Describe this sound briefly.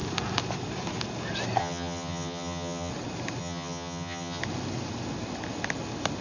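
Steady high-pitched insect drone in summer woods.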